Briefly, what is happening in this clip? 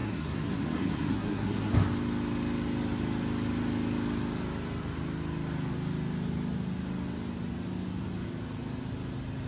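Lawn mower engine running steadily.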